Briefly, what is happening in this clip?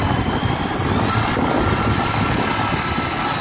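Motor vehicle engine running at road speed, heard from on board along with road and wind noise.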